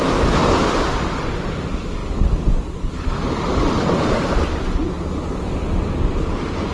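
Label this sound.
ocean waves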